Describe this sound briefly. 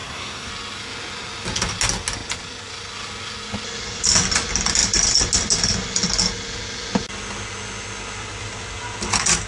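K'nex ball machine.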